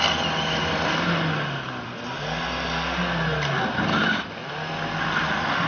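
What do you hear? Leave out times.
Car engines revving up and down over and over, with long high-pitched tyre squeals as wrecked cars spin on tarmac.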